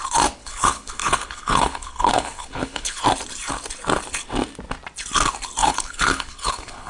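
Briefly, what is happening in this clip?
Purple ice balls being bitten and chewed close to the microphone.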